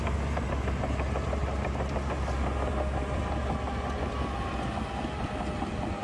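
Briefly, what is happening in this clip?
Heavy diesel earthmoving machinery running.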